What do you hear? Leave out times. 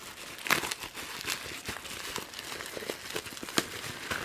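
Crinkling and rustling of plastic wrapping and crumpled newspaper packing as loose plastic toy parts are dug out of a box, with sharp crackles and small knocks.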